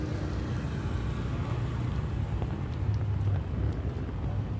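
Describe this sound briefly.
Busy street ambience dominated by motorbike and car traffic: a steady low engine rumble under a constant hiss.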